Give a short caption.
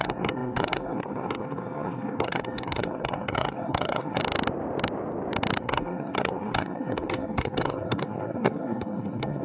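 A vehicle rolling slowly over a cobblestone street, heard through a bonnet-mounted camera: a steady rough rumble with constant irregular rattling knocks as the wheels and the camera mount shake over the stones.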